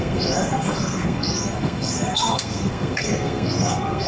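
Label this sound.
bird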